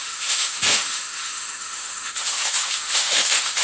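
Plastic mailer bag rustling and crinkling as it is handled and opened, with one short sharp click about half a second in.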